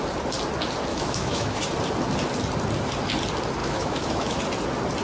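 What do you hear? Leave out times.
Steady rain falling, with a few louder individual drop taps scattered through it.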